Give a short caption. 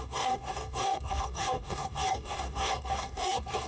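Bow saw with a freshly tightened blade cutting through a small log of dry wood in quick, even push-pull strokes, with a steady high note running under the strokes.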